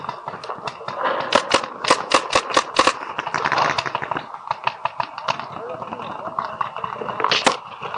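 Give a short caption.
Paintball markers firing.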